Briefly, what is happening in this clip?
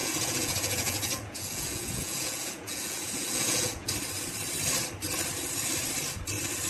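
Wood lathe spinning a large blue resin-and-wood blank while a hand-held gouge cuts into it, a continuous scraping cut over the lathe's running motor.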